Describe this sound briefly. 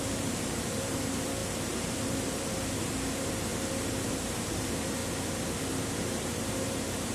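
Steady loud hiss of an automatic pallet changer on a CNC milling machine running in a machine hall, with a faint hum that breaks off and returns.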